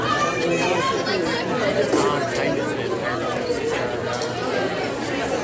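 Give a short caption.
Indistinct chatter of several people talking at once in a large, echoing hall, with a couple of sharp knocks.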